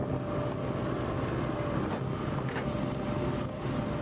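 Hydraulic log splitter running steadily under load, its engine and pump carrying a held tone while the ram drives a large round log through a multi-way splitting wedge.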